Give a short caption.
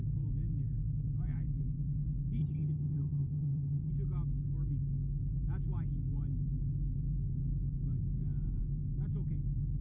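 Steady engine drone and tyre rumble heard from inside a small car cruising at highway speed.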